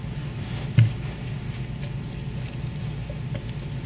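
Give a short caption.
Light clicks, taps and wet squishing as cold process soap batter is poured and spooned into a mold, with a few sharper ticks of utensils against containers, over a low steady hum.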